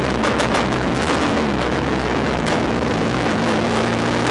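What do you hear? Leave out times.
Race car engine heard from inside the cockpit at racing speed, loud throughout. Its pitch climbs under acceleration and drops back several times.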